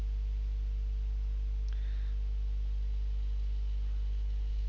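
Steady low electrical hum, mains hum picked up by the recording microphone, with a faint click about two seconds in.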